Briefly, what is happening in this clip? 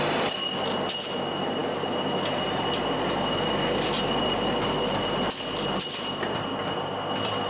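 Tube separating and feeding line running: a steady industrial machine din with several high, steady whining tones over it, and a few sharp knocks along the way.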